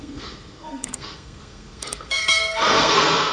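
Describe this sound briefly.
A small homemade RC car's electric drive motors whirring in three short bursts as it drives across the floor, after a few faint clicks and a brief chirp.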